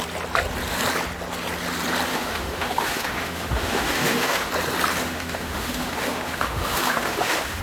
Soundscapes > Nature
The Sea at Beresford, August 10, 2025
A walk along the shore line at low tide. People are wading in the water, children are laughing and very little wind.
asmr, beach, crowd, field-recording, laughter, ocean, sea, seaside, shore, water